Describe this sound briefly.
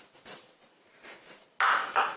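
Hand mixing thick urad dal and semolina batter in a glass bowl: small scraping and squishing sounds with the bowl knocking and clinking.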